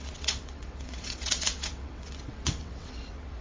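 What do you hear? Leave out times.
Plastic 3x3 speedcube being turned quickly through an algorithm, its layers clicking in quick runs.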